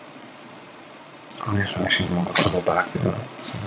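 A few faint, sharp computer mouse clicks, then from about a second and a half in a low, muttered voice with no clear words.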